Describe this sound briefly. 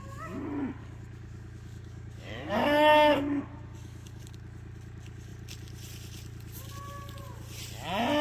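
Cattle mooing: a few separate calls, each rising and falling in pitch.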